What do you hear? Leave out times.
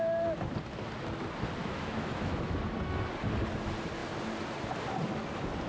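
Rushing whitewater of a river rapid churning and splashing around a kayak as it is paddled through, with wind buffeting the microphone.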